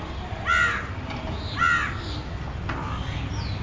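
Two loud, harsh bird calls about a second apart, then a fainter call and a short falling chirp near the end.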